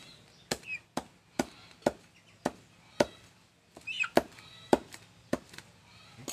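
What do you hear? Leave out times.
A heavy knife chopping a plucked bird carcass on a wooden tree stump.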